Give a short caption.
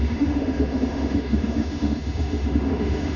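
High Speed Train (InterCity 125) passing at speed: a steady, loud rumble of coaches running on the rails.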